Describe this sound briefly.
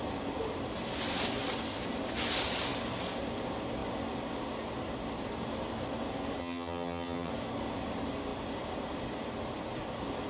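A steady low machine hum over a low rumble.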